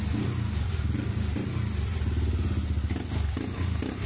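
Yamaha NMAX scooter's single-cylinder four-stroke engine idling steadily. It has been freshly rebuilt with a new crankshaft and is running after reassembly.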